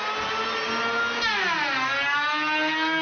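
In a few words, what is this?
electric planer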